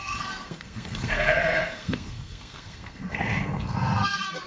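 Sheep bleating: three drawn-out bleats, the loudest about one and a half seconds in, with low rustling of straw and handling underneath.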